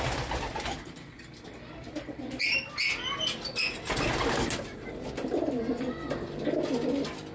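Homing pigeons cooing in their loft, a low wavering coo repeated several times through the second half, with a short rustling burst about four seconds in.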